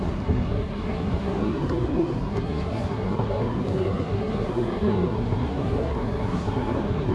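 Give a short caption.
Meitetsu 3150 series electric train running, heard from inside the car: a steady rumble of wheels on rail with a few sharp clicks over rail joints.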